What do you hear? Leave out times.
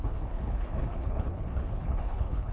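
Electric motor of a 3000-watt DIY e-bike whining under power.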